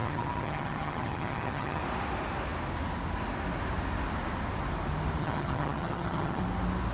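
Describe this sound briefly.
Steady road traffic noise from a busy highway, with vehicle engines rising and fading.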